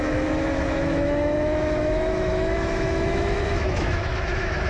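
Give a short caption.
72-volt, 5000-watt electric pit bike motor whining as the bike rides on pavement.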